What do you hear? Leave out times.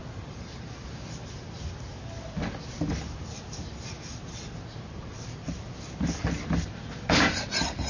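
Meat cleaver slicing raw pork belly on a wooden chopping block: scattered knocks of the blade striking the wood.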